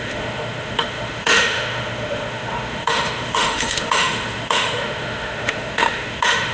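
Hammer blows on the Kubota B6001 tractor's transmission, tapping a gear shaft into place in the open gearbox case during reassembly: about ten sharp metal knocks at uneven spacing, each with a short ring.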